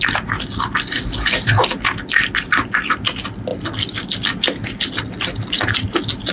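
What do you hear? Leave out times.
Close-miked eating sounds.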